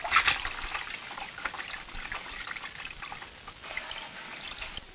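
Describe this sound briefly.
Wet blended melon-seed pulp squelching as a hand squeezes and rubs it in a plastic sieve, the milky liquid trickling and dripping through into the basin below. Soft, irregular wet squishes and splashes.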